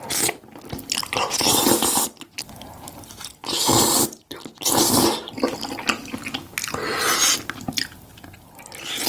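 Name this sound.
noodle slurping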